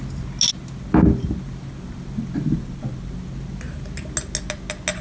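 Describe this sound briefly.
Kitchen handling sounds on a wooden cutting board.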